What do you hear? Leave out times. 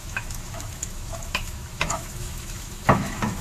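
Chorizo, carrots and onions sizzling in a non-stick frying pan with a steady hiss, while a wooden spatula stirs and scrapes against the pan in scattered strokes.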